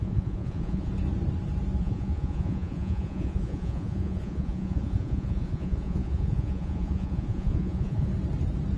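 Bangkok MRT Yellow Line rubber-tyred monorail train heard from inside the car as it runs between stations: a steady low rumble with a faint steady whine above it.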